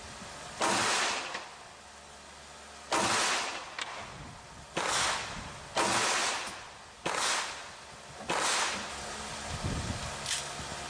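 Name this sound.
pistol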